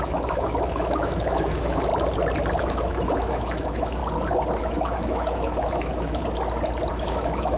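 Dry ice bubbling in a sink of water: a steady, busy stream of small pops and burbles as the frozen carbon dioxide turns to gas.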